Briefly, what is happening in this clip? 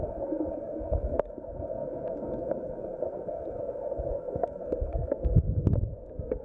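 Muffled underwater noise picked up by a submerged camera: a steady rush of water with occasional low thuds and gurgles.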